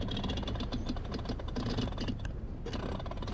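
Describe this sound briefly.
Self-tailing sheet winch being cranked with a winch handle to trim in the headsail sheet: a rapid run of ratcheting pawl clicks.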